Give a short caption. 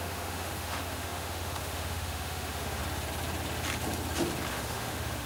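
School bus engine running steadily at idle, a low even hum.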